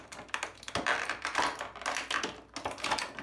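Thin clear plastic packaging tray crackling and clicking as small toy figures are pried and pulled loose from it, a quick irregular run of clicks with the loudest snap a little under one and a half seconds in.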